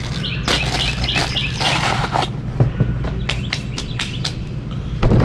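Birds chirping outdoors over a steady low hum, with scattered light rustles and clicks. A louder handling bump comes near the end.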